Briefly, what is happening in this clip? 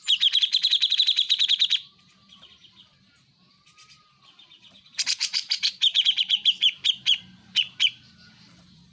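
Cucak jenggot (grey-cheeked bulbul) singing in loud phrases of fast, repeated notes.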